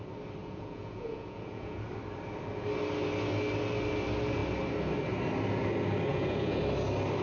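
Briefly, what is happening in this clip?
Live electroacoustic improvisation of field recordings and processed radio: a dense noise drone with a low hum and a thin high whistle.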